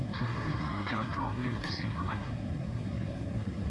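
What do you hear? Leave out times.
Jet airliner cabin noise on the descent to landing, heard at a window seat beside the engine: a steady low rumble of engine and airflow with a faint steady hum.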